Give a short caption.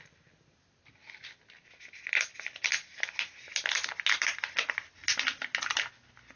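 A small plastic zip-top bag crinkling and rustling in the hands as buds are shaken out of it, in three long spells of dense crackling with short pauses between.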